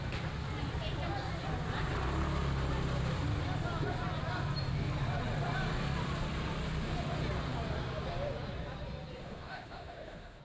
后里第一公有零售市場, Houli Dist., Taichung City - In the Market
In the Market, vendors selling sound, Few business market
22 January 2017, ~10:00